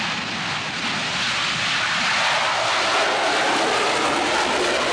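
Panavia Tornado's two Turbo-Union RB199 turbofans running in full afterburner during the take-off run and lift-off, a steady jet noise that gets louder about halfway through as the aircraft comes past.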